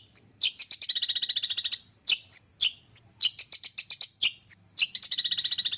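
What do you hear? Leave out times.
Long-tailed shrike (cendet) singing.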